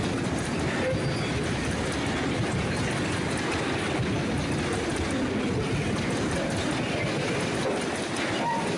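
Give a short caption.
Long freight train of tank wagons rolling past: a steady rumble of steel wheels on rail with the clickety-clack of wheels running over the rail joints.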